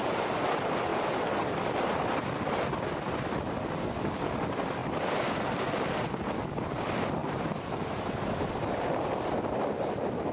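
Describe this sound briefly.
Strong gusty wind buffeting the microphone over the surf of storm-churned seas breaking on the shore, a steady loud rush of noise.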